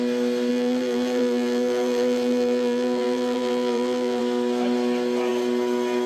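Carbide two-flute half-inch end mill on an MR-1 CNC gantry mill spinning at 8000 RPM, taking a deep, wide traditional side-milling cut in 6061 aluminium under flood coolant. It makes a steady, pitched humming whine with a ladder of overtones, a sign of a stable cut without chatter.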